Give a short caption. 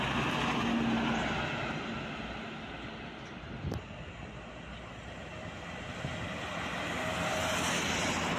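Heavy diesel trucks passing one after another on a highway, each engine drone and tyre noise swelling as it nears and fading as it goes.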